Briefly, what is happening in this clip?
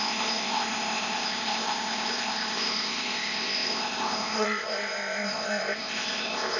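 Electric random orbital sander running steadily with a hum.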